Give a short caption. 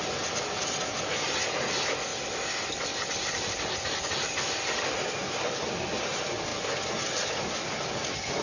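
Pressure washer running.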